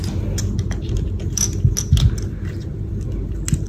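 Small plastic building bricks being handled and pressed together on a marble tabletop: a scattering of faint clicks and light clatters of plastic pieces.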